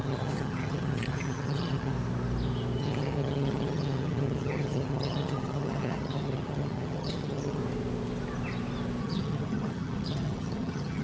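Distant Robinson R44 helicopter flying away, a steady low hum that fades slightly. Birds chirp in short calls throughout.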